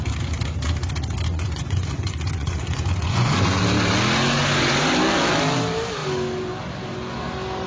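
A drag car's engine running loud and rough while staged, then launching about three seconds in: the revs climb hard, break once at a gear change, and climb again. The engine then holds a steadier, quieter note as the car pulls away down the strip.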